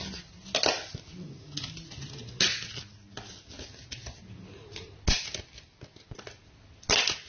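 Four sharp, separate clicks or taps, spaced a second or two apart, from hard crafting tools being handled on the desk.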